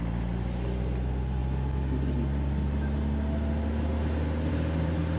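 Old carbureted engine of a Tofaş car running steadily under way, heard from inside the cabin. The mixture has just been adjusted by the mechanic, who says it is fine now.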